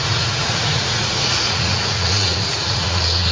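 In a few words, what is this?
jet engine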